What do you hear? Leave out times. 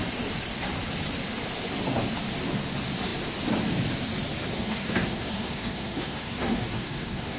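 Steam hissing steadily from a Deutsche Reichsbahn class 44 2-10-0 steam locomotive standing in steam.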